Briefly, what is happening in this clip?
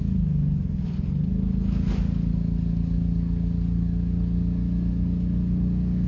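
Stagecoach London bus's rear engine heard from inside the passenger cabin, running with a loud, steady drone.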